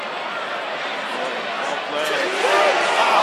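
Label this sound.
crowd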